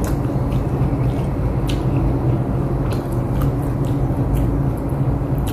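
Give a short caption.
A person chewing food with the mouth closed, close to the microphone, with short wet clicks and crunches scattered throughout. A steady low hum runs underneath.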